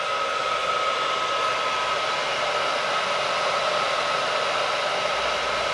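Steady whir of electrical cooling fans with a thin, constant high hum, from e-bike battery chargers running on a solar battery bank under about 500 to 700 watts of charging load.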